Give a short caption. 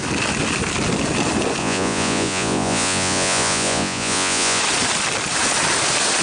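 Wind rushing over a handheld camcorder's microphone as the skier moves downhill at speed, mixed with the hiss of skis sliding over groomed snow.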